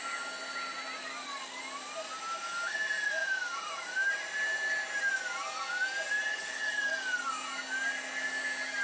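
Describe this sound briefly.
6040 CNC router cutting a circular profile through ABS plastic with a single-flute end mill.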